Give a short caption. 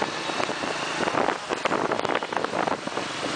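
Motorbike riding in scooter and car traffic.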